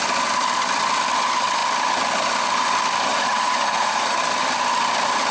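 Small milling machine running an end mill through a metal tool-holder blank, a steady machining whine with an even hiss from the compressed-air blast and cutting-oil spray that clear the chips.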